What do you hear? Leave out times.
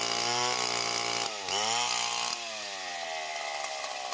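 Stihl MS 070 two-stroke chainsaw ripping lengthwise through a jackfruit log.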